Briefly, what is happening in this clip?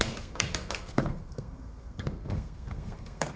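Hand tools clicking and knocking against a uPVC door frame as the glazing beads are prised out to free the glass panel. The sound comes in four bursts of quick, sharp taps with pauses between.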